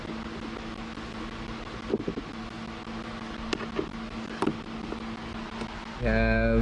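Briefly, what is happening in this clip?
Scattered light clicks and knocks of hands and a hand tool working as a 60-amp resettable circuit breaker is fitted and bolted down, over a steady mechanical hum.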